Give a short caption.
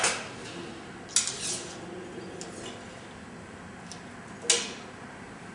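Clicks and a short rattle of an arrow being handled and loaded onto a recurve bow.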